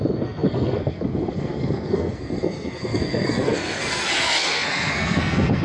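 Model jet airplane flying past: its engine whine swells to a peak about four and a half seconds in, then drops steadily in pitch as it moves away. Wind buffets the microphone throughout.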